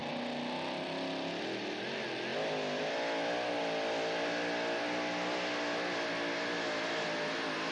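Two-wheel-drive pulling truck's engine running loud, revving up about two and a half seconds in and holding steady under load as it drags the weight-transfer sled.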